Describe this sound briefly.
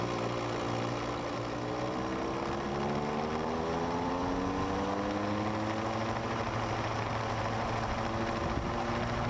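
Bambino go-kart's small two-stroke engine, heard from on board the kart.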